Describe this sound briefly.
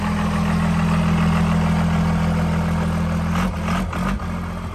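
First-gen Dodge Ram's Cummins diesel running just after starting, its exhaust leaving through a hood stack capped by a metal trash can.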